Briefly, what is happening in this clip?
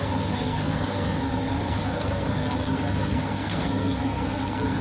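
Chicken sizzling as it grills over charcoal, over a steady low hum, with a few scattered clicks.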